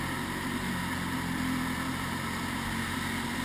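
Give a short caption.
Quad (ATV) engine running under way.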